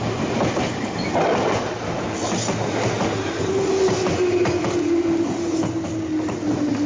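Red Meitetsu electric commuter train passing close by, its wheels and running gear making a dense, steady rail noise. From about halfway through, a steady whine slowly falls in pitch.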